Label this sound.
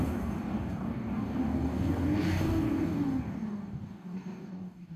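garbage truck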